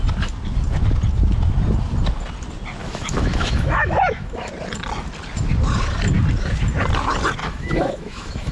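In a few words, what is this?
dog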